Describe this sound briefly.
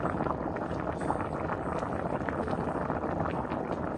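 Chicken vegetable soup at a rolling boil in a pan: steady, dense bubbling with many small pops.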